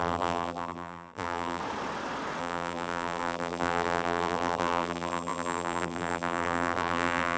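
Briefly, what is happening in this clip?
Road traffic runs steadily.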